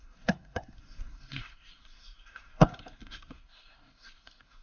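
Several sharp knocks of a long-handled shovel and stones being worked in stony ground, the loudest about three seconds in. A faint high call sounds near the end.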